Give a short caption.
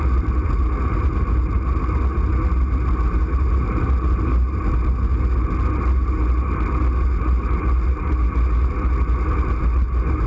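Loud, steady rumble of wind buffeting the microphone and road noise from a camera riding on a moving vehicle, unchanging throughout.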